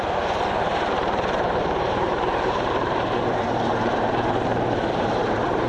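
Agusta-Sikorsky HH-3F Pelican helicopter flying low past, its main rotor beating in a fast, steady rhythm over the noise of its twin turboshaft engines.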